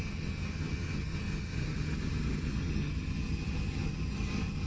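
Kawasaki Ninja 300's parallel-twin engine running at a steady pitch while cruising, under a rush of wind and road noise.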